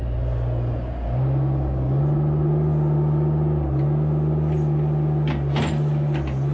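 Small farm loader's diesel engine running under load, its pitch stepping up as it is throttled up about one and a half seconds in and then holding. A few short knocks near the end.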